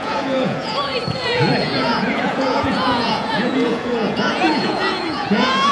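Many overlapping voices of young footballers and people around the pitch, calling out and chattering while a free kick is set up.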